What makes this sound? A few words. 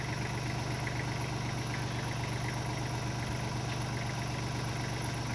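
tractor engine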